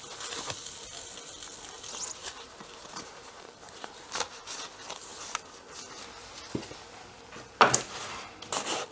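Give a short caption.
Chef's knife cutting vegetables on a wooden cutting board.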